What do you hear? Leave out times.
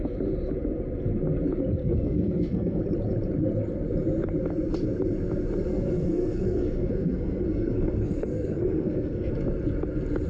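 Underwater recording: a steady low rumble with the bubbling of a scuba diver's exhalations, and scattered light clicks and knocks from gear being handled.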